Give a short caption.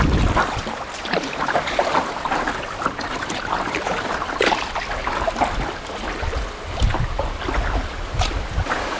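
Kayak paddling on a river.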